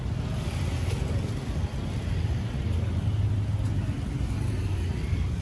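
Road traffic noise: a steady low rumble of passing vehicles.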